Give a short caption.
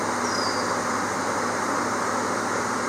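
A steady rushing noise with a low, even hum, as of a running fan or motor, with a few faint light clicks and squeaks over it.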